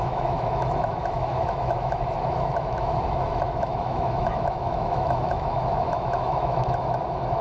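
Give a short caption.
Steady rush of wind and tyre noise picked up by a handlebar-mounted camera on a road bike riding along an asphalt road, loud and unbroken.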